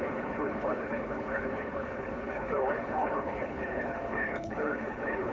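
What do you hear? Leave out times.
An amateur radio receiver playing the Space Station downlink: a steady, thin hiss, cut off at top and bottom like telephone audio, with a weak voice faintly heard in the noise as the astronaut replies.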